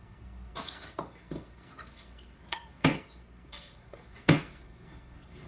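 Wooden pipe pieces and a steel threaded rod knocking and clinking together as the pieces are handled and stacked onto the rod. There are about six sharp knocks, some with a brief metallic ring, and the loudest two come about two and a half seconds in and near the end.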